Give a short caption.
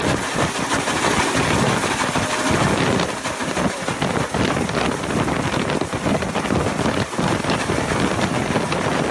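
Two steam locomotives, 3016 and NSW C36 class 3642, running side by side on parallel tracks at speed: a steady, dense rush of exhaust, wheel and rail noise, with wind on the microphone.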